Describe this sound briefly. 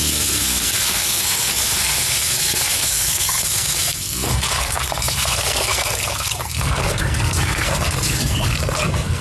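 Water hissing and bubbling in a hot soup pot, just poured onto oil and fried shallots.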